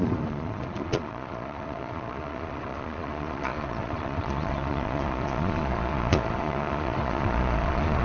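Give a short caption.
Farm tractor engine running.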